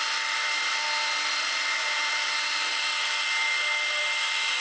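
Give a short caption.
CNC router's 1.7 kW, 18,000 rpm spindle with a 10 mm cutter milling a PVC block: a steady high-pitched whine over the hiss of the cutting, running evenly without a break.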